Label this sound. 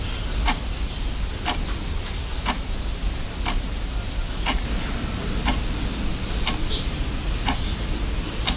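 ticking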